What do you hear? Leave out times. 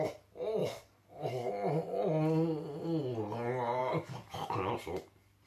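A man humming with his mouth full while chewing a chip: a few short grunts.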